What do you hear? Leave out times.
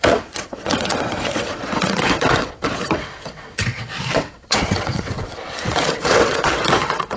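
Clear plastic blister packaging clicking and crinkling as plastic action figures are pulled out of their moulded tray.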